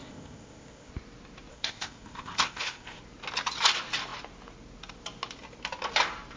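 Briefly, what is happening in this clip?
Scissors snipping through thin aluminum sheet cut from a soda can: a run of crisp, irregular snips in short clusters with pauses between cuts.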